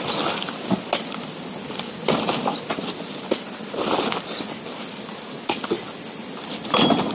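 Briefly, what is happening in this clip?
Oil palm fruit bunches being spiked and thrown into a pickup's bed: irregular thumps and knocks.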